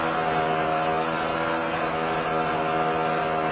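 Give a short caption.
Snowmobile engine running on with its throttle stuck open: a steady high-pitched whine that sags slowly in pitch.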